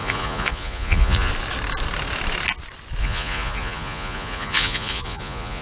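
Outdoor background rumble, with two sharp clicks about a second and two seconds in and a short rustling burst about four seconds in.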